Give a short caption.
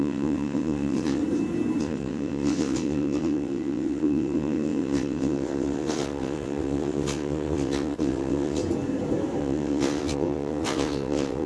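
Steady, loud mechanical drone of forge-workshop machinery.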